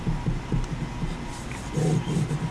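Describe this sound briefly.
A Fisher Space Pen writing letters on a sheet of paper on a tabletop: a quick, irregular run of soft taps and scratches from the pen strokes.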